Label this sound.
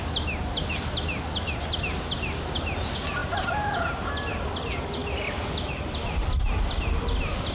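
bird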